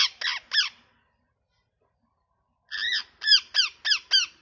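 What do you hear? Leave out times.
Ringneck parakeet squawking: four calls in quick succession.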